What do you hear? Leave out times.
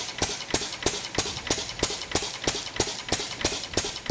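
Fairbanks Morse 3 hp throttle-governed stationary engine running at a steady speed, with a sharp, even exhaust beat. Being throttle-governed rather than hit-and-miss, it fires on every cycle with no skipped beats.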